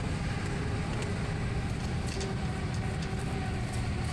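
Steady low background rumble, with a few faint light clicks as a bicycle front wheel's axle is handled and set into the fork dropouts.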